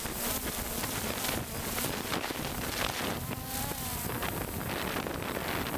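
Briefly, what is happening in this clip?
Camera drone's electric motors and propellers whining, picked up by the camera it carries, with wind rushing over the microphone.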